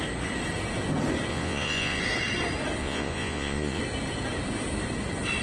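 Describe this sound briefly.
Bottling line running: a bottle-filling machine's steady mechanical running noise.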